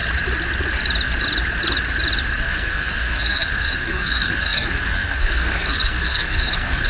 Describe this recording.
Frogs chirping, Flow sound, Insects called, Traffic Sound